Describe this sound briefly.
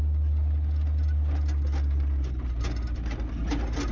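Tow truck driving over a rough dirt track: its engine running steadily, the engine note stepping up and down a few times as the revs change, over constant rattling and knocking from the bumpy ride.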